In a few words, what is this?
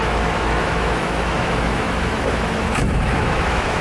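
background rumble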